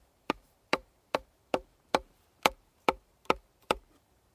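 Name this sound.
wood chopping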